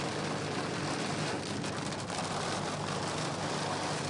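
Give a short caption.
Heavy rain drumming on the windshield and airframe of a Cessna 402, heard from inside the cockpit as a dense, steady hiss, with a steady low hum underneath.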